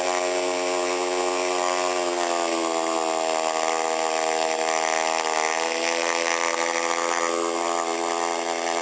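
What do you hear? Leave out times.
Small 1 hp outboard motor running steadily as it pushes a canoe across the water.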